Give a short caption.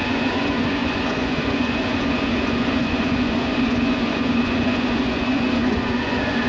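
Sintron Kossel Mini delta 3D printer's motors running.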